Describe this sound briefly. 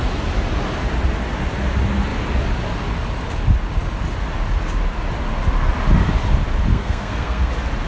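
Traffic noise from cars on a busy city street, steady throughout, with a low rumble of wind on the microphone.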